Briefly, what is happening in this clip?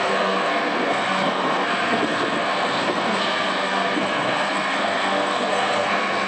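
AgustaWestland AW139 helicopter's twin turboshaft engines and main rotor running steadily on the ground before lift-off, with a steady high turbine whine over the engine and rotor noise.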